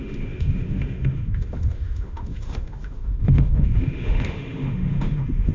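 Spinning fishing reel being cranked to bring a lure in, heard through a camera mounted on the rod. There is low wind rumble, scattered small clicks, and one heavier knock about three and a half seconds in.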